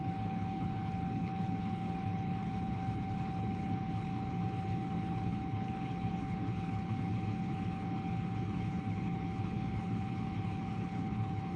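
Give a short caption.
Cabin noise of a Boeing 777-300ER climbing, heard at a window seat beside its GE90-115B engine.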